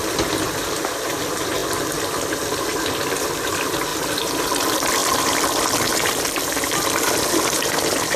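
Apricots cooking in sugar syrup at a rolling boil in a pan on the stove: steady bubbling with many small pops and crackles.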